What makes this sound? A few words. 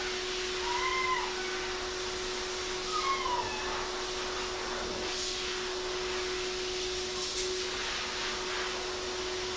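electric motor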